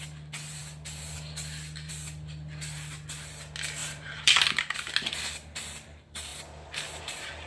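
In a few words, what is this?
spray paint can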